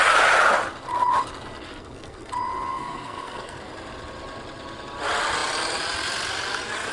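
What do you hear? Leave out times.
WLToys 124019 RC buggy's brushed electric motor and gearbox whining as the car speeds past on tarmac several times, the whine rising and falling in pitch as it comes toward the camera and goes away.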